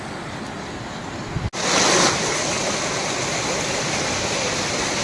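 Mountain stream rushing over rocks, a steady roar of water. About two seconds in it cuts abruptly to a closer, louder and brighter rush of white water.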